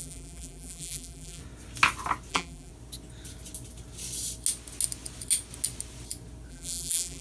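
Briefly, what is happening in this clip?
Small sharp metallic clicks and taps from handling a porcelain light socket and its new ball pull chain: a few soft knocks.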